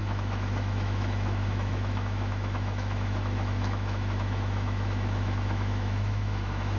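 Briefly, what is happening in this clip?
Boart Longyear DB520 crawler drill rig's engine running steadily: a constant low hum that holds level throughout.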